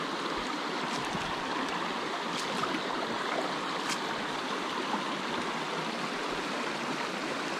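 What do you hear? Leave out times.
Mountain creek running over a shallow rocky riffle: a steady rushing and babbling of water. A few light clicks sit over it.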